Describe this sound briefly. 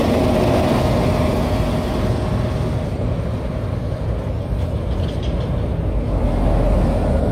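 A vehicle drives past on a snow-covered street.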